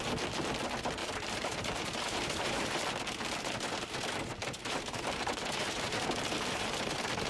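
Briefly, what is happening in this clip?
Hail and heavy rain pelting a truck's roof and windshield, heard from inside the cab: a dense, continuous clatter of many small hits.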